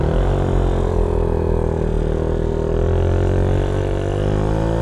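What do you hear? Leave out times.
Nova Motors GT4 scooter engine ticking over.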